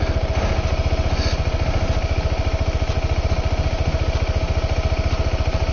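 Single-cylinder motorcycle engine idling steadily at an even beat, with no revving.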